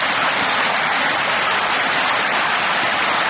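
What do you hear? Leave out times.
Rain falling steadily, an even wash of drops that does not let up.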